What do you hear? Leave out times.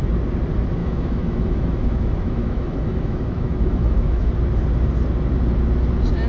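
Steady low rumble of a car cruising at highway speed, heard from inside the cabin: tyre and engine noise on a smooth, newly built highway surface.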